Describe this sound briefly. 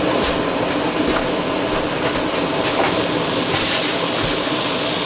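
Thin-sliced pork starting to sizzle in a dry nonstick pan with no oil.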